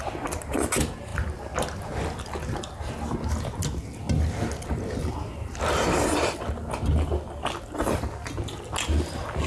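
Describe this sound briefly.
Two people eating rice and fish pakoda curry by hand: close wet chewing and lip smacking, with fingers mixing and squishing rice and curry on steel plates, in many small irregular clicks.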